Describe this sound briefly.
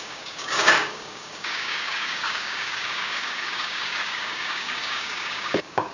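Oil sizzling steadily as breaded oyster mushrooms deep-fry.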